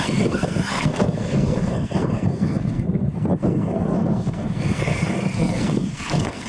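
Losi LMT radio-controlled monster trucks racing on dirt, their electric motors whining and rising and falling in pitch as they accelerate. A steady low wind rumble on the microphone runs underneath.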